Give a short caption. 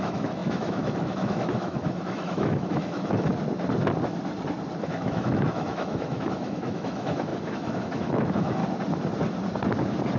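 Steam locomotive whistle, most likely #90, a 2-10-0, blowing very loud at a steady pitch: a long blast, a longer one, a brief one and a final long blast, the long-long-short-long grade-crossing signal.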